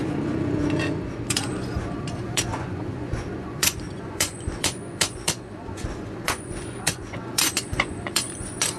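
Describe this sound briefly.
Blacksmith's hand hammer forging an iron ring on an anvil: irregular sharp blows, each with a high metallic ring.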